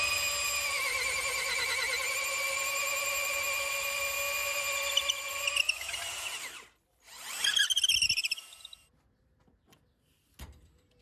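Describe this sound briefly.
Parkside PABH 20-Li B2 cordless drill's motor whining as it bores into a block of wood.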